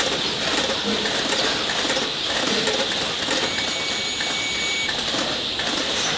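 Many day-old chicks peeping continuously as a dense, high chorus. About halfway through, a thin steady high tone sounds for about a second and a half.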